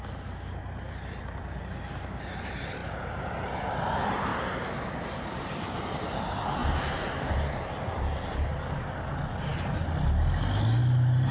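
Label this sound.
semi truck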